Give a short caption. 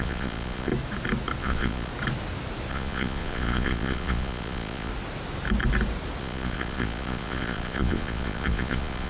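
Great tit pecking at seed in a wooden feeder tray: irregular sharp taps and clicks, several dozen, a few louder knocks among them, over a low background rumble.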